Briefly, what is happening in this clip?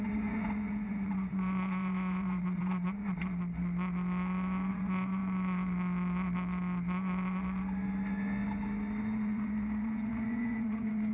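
Renault Clio R3 rally car's four-cylinder engine heard from inside the cockpit, running at steady high revs.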